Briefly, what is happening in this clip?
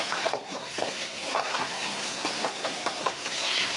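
Food sizzling in a hot wok, with a continuous frying hiss and many quick metallic clicks and scrapes as a ladle stirs and tosses it.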